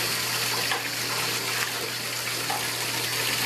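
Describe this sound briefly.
Water running steadily from a bathtub faucet into the tub, with a steady low hum underneath.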